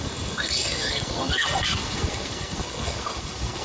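Wind buffeting the phone's microphone in a low rumble, with a few brief high chirping calls about a second in.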